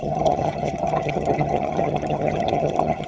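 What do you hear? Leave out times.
Scuba diver breathing through a regulator, heard underwater.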